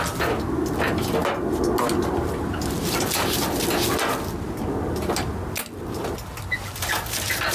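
A homemade microwave-transformer spotter dent puller at work on a steel car fender: about half a dozen sharp clicks and snaps at irregular intervals as the tip is zapped onto the panel and levered up to raise a dent, over a steady low background noise.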